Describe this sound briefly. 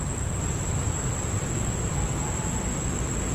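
Steady, high-pitched insect trill, one unbroken tone, over a faint outdoor hiss.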